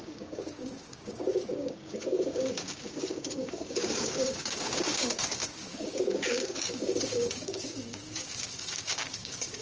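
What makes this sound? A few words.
pigeon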